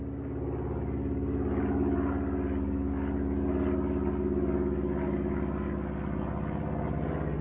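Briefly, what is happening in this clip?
Airplane flying over.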